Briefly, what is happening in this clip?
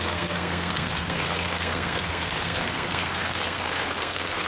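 Heavy rain falling steadily.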